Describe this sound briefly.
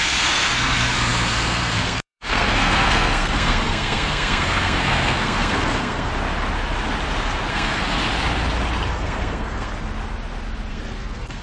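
Street traffic on a rain-soaked road: car tyres hissing on the wet surface over a low engine rumble.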